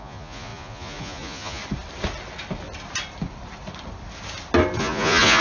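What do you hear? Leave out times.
Ceiling demolition debris, broken plaster and drywall, crashing and clattering in irregular bursts.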